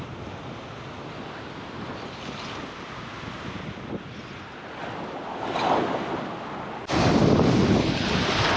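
Surf breaking and washing over a low rock ledge: a steady rushing wash that swells about six seconds in. About seven seconds in it turns suddenly much louder, with wind buffeting the microphone.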